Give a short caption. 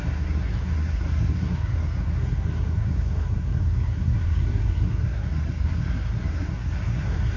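Small crawler bulldozer's diesel engine running steadily as it pushes dirt, a deep continuous rumble.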